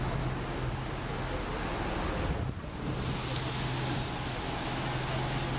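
Motor launch under way: a steady engine drone under wind buffeting the microphone and water rushing past the hull, dipping briefly about two and a half seconds in.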